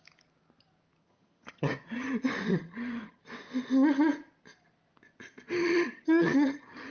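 A man's voice making short breathy vocal sounds without clear words, in two stretches with a pause about four and a half seconds in.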